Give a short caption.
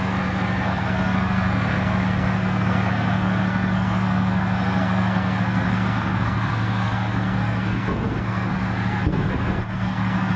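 Tank engine running steadily close by, with scattered gunshots.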